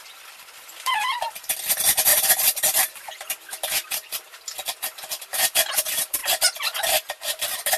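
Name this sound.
trowel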